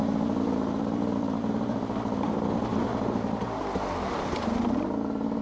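Enduro motorcycle engine running at low revs as the bike descends a rocky stream bed, with a short rise in revs about four and a half seconds in. The engine sound cuts off abruptly near the end.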